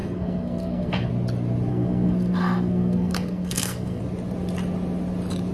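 Crunchy fried corn tostada being bitten and chewed, with short crackles and the loudest crunch about three and a half seconds in. A steady low hum runs underneath.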